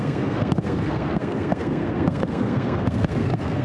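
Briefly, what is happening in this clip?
Aerial firework shells bursting in a dense, continuous barrage.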